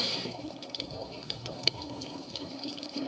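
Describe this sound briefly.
Underwater sound at a reef.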